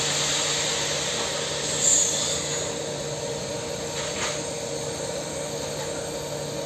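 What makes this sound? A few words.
machinery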